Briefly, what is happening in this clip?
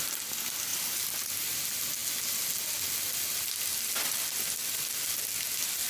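Flour-dusted pork slices and sliced onion sizzling in an oiled frying pan: a steady hiss with scattered crackles and pops.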